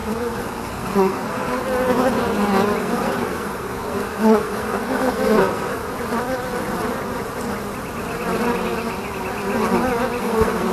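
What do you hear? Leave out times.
Honeybees buzzing at a hive entrance: a steady hum of many bees coming and going, with single bees swelling louder as they fly close past the microphone.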